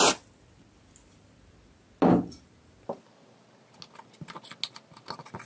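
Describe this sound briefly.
Cotton swab scrubbing the soldered copper side of a homemade circuit board: a run of small scratching and rubbing ticks.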